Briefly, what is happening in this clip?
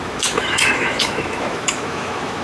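Close-miked mouth sounds of eating and drinking: wet clicks and smacks of chewing.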